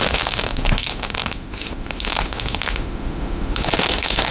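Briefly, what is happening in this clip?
Clear plastic bags of LEGO pieces crinkling as they are handled and shaken.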